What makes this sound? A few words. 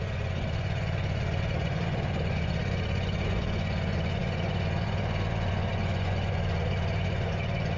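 lawn mower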